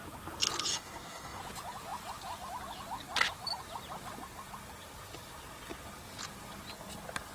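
Elephant feeding in dry bush: a brief rustle, then a sharp snap of a breaking twig as it tears at vegetation. Under it runs a faint, rapid chirping trill that stops about four and a half seconds in.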